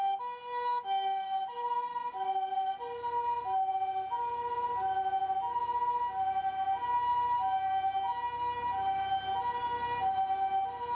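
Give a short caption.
Japanese ambulance two-tone siren, the alternating high-low "pee-po" call, with engine rumble underneath.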